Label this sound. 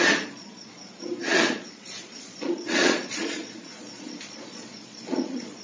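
cricket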